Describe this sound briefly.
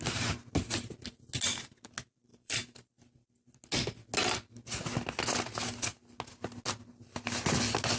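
Sheet of printer paper being folded, pressed and shaped by hand: irregular bursts of rustling, crinkling and crisp clicks, with short pauses between handfuls of work.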